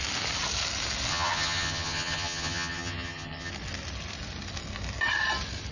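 Masala-coated fish frying in hot oil: a steady sizzle, with one brief louder noise near the end.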